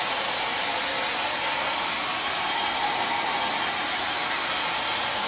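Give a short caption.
Handheld hair dryer switched on and blowing steadily, drying freshly applied leather dye on a seat: an even rushing hiss of fan and airflow.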